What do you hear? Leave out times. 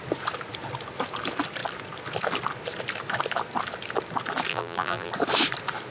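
Raccoons drinking from and wading in a shallow plastic water tub.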